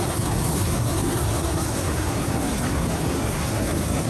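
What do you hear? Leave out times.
Rice color sorter running: a steady machine hum with an even hiss, as rice streams out of its outlet chutes.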